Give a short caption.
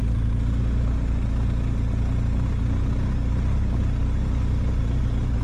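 An engine idling steadily at an even speed, with no revving.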